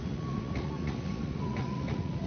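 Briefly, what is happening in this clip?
Long-distance passenger train of stainless-steel coaches running past on the rails: a steady loud rumble of wheels on rail.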